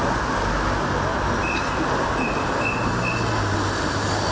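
City street traffic: cars driving past, a steady wash of engine and tyre noise with a low engine hum growing in the second half. A few short high squeaks sound around the middle.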